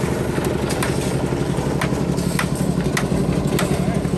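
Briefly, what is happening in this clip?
Engine of a drum concrete mixer running steadily while a slab is poured.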